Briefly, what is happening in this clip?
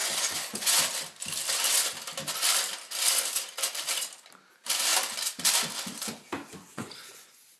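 Dense, irregular clattering and rustling, like quick small footsteps and handling noise, as a toddler runs about on a hardwood floor.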